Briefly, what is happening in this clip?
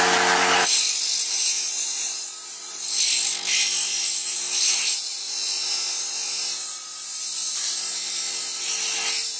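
Benchtop disc sander running with a rusty steel meat cleaver pressed against its sanding disc: a steady gritty hiss of steel being ground, over the motor's hum.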